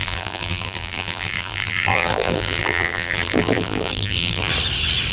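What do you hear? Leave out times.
Handling a plastic tackle box of hard fishing lures.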